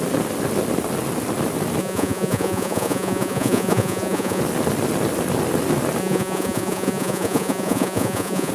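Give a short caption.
Heavy rain falling, a steady, even rushing noise with a low, full body.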